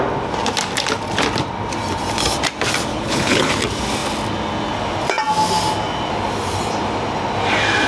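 Stainless steel kitchenware clattering: a string of sharp metal knocks and clicks as sheet pans and a metal scoop are handled, with one sharp clank about two-thirds through that rings briefly. A steady low hum runs underneath.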